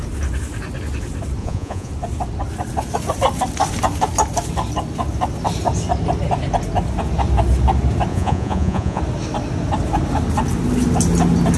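A chicken clucking in a long, rapid run of short calls, about five a second, with a husky panting close by and one louder cry near the end.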